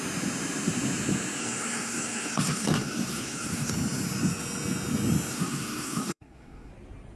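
Mini desktop vacuum cleaner's small fan motor running with a steady whir, with a couple of sharp clicks about two and a half seconds in as it is handled. The whir cuts off abruptly about six seconds in, leaving faint room tone.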